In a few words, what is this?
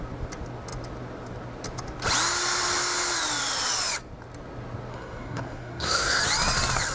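cordless drill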